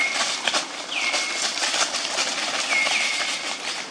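A high call repeated about three times, each one dropping sharply and then held level for about half a second. Underneath run a steady hiss and scattered crackles, as of feet moving through dry leaf litter.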